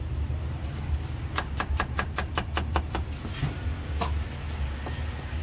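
Cleaver chopping cucumber on a wooden chopping block: a quick run of about eight sharp knocks, some five a second, starting a little under one and a half seconds in, then a few single knocks. A steady low rumble runs underneath.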